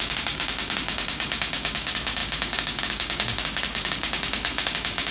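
High-voltage spark gaps and a 3000 V gas discharge tube firing continuously, a rapid, even train of snapping sparks at roughly a dozen a second, over a low mains hum.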